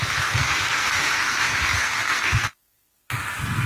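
Audience applauding with steady clapping. It breaks off into dead silence for about half a second a little before the three-second mark, then resumes more faintly.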